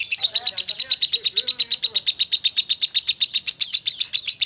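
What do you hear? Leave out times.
Fischer's lovebird ngekek: a long, fast, even run of sharp chattering notes.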